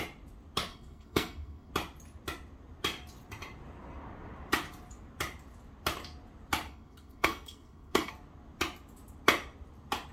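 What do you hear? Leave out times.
A hand tool chipping at ice and packed snow on the paving.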